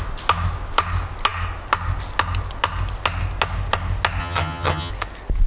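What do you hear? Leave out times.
Hatchet chopping a log.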